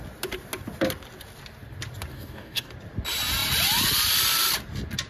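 A few light metal clicks, then a cordless impact driver runs for about a second and a half and stops, loosening a 14 mm bolt on the engine.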